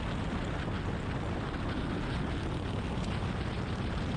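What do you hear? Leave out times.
Onboard sound of a dirt racing kart's Predator 390 single-cylinder engine running hard around the track, with other karts' engines close by. A steady, loud engine drone that holds at about the same level throughout.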